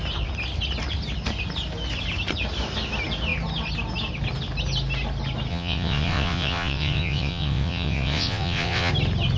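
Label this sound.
chicks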